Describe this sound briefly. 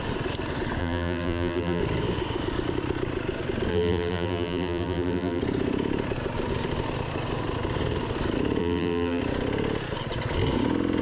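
Dirt bike engines revving in repeated surges, the throttle opened and eased off over and over so the pitch keeps rising and falling.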